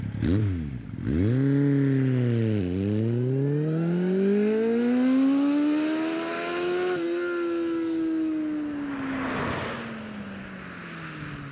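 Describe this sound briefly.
Kawasaki Z750 inline-four with an aftermarket MIVV exhaust pulling away hard, its pitch climbing and dropping several times as it revs up through the gears.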